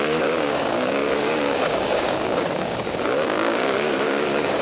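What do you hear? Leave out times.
KTM 450 XC-F four-stroke single-cylinder dirt bike engine under way on a motocross track, its pitch rising and falling with throttle and gear changes.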